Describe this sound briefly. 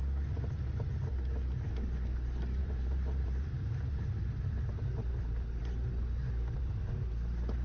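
Off-road vehicle driving slowly along a rough dirt trail: a steady, loud low engine rumble with rough noise from the vehicle jostling over the ground.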